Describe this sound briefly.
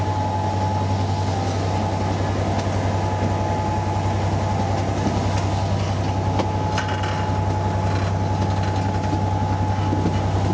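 Class 67 diesel locomotive's two-stroke V12 engine working under load as it hauls the train away, heard close up from just behind the locomotive: a loud steady low drone with a higher steady whine.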